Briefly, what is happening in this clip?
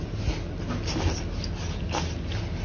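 Close-up eating sounds of a sauce-coated octopus tentacle being sucked and slurped into the mouth: a run of short, irregular wet sucking noises.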